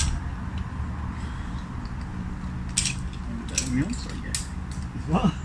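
Metal climbing gear clinking a few times in short, sharp jingles, over a steady low rumble, with a brief voice sound near the end.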